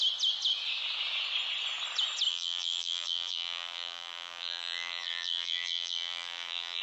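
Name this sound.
animal call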